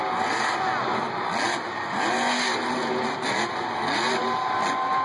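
Grave Digger monster truck's supercharged V8 engine revving hard, its pitch rising and falling in repeated bursts over the jumps, with arena crowd noise underneath.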